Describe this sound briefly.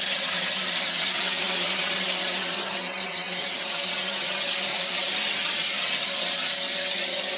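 Electric pressure washer running, its pump motor humming steadily under the loud hiss of the water jet spraying onto the car's body.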